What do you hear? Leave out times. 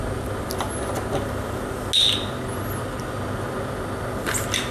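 Light clicks and taps of objects being handled on a kitchen counter.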